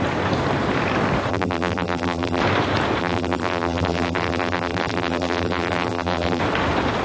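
Steady rain falling, a continuous even hiss with scattered single drops ticking through it.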